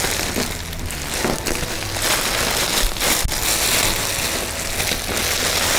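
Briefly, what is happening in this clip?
Plastic packaging crinkling and crackling loudly as a black plastic mailer bag is cut open and pulled off a bundle of artificial chrysanthemums in clear plastic wrap.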